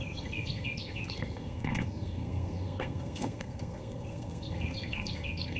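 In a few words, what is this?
bird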